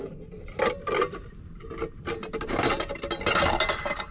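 Cookware clattering and scraping as a pan is handled and pulled out from among other pots and utensils. The rattling is busiest about three seconds in.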